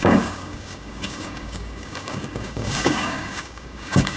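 Hands handling and pressing designer paper onto a card album cover: one sharp knock about a quarter second in, then faint paper rustling and two light taps near the end.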